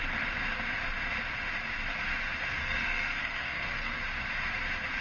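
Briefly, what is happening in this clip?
Touring motorcycle riding along at a steady speed.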